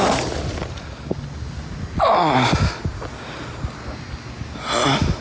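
A man gasping and groaning: three breathy cries with a falling pitch, about two and a half seconds apart, the second the loudest.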